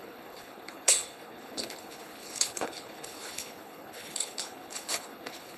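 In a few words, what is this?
stapler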